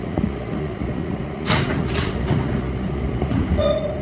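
Cab interior sound of an R188 subway train: a steady low rumble from the car's equipment, with two short hissing bursts about two seconds in and a brief tone near the end.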